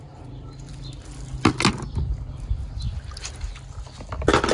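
Two sharp clicks from handling a small toy car, then water splashing near the end as the hand and toy plunge into a tub of water, over a low steady rumble.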